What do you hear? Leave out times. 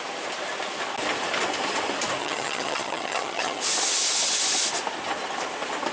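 Steam tank locomotive D17 No. 268 running with its train, a steady rumble with wheel clatter.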